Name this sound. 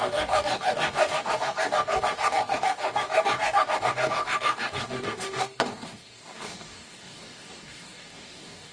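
saw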